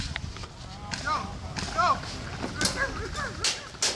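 Airsoft guns firing single shots: about half a dozen sharp cracks at irregular intervals across the field.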